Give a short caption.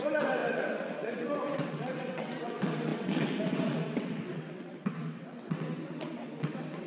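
Basketball being dribbled and bounced on an indoor sports-hall floor during play, with raised voices calling out over it in the hall.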